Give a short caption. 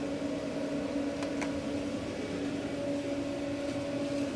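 Steady machinery hum inside a food truck kitchen.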